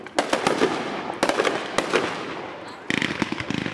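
Aerial fireworks going off: many sharp bangs and crackles in quick succession, growing louder about half a second in and again near the end.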